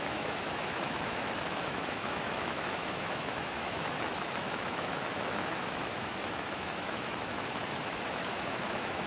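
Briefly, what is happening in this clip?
Fairly heavy rain falling steadily, an even, unbroken wash of rain noise.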